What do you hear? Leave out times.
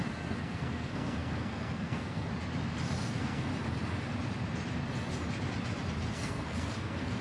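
Double-stack intermodal container cars rolling past: a steady, unbroken low noise of steel wheels running on the rails.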